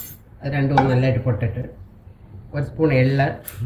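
A metal spoon clinks briefly against a frying pan near the start and again near the end as spices are dropped into the oil, under a person talking.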